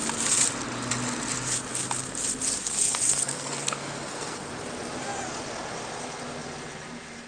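Dry pine needles and twigs crackling and rustling under a cat rolling on them right at the microphone, densest in the first half. A steady low hum runs underneath.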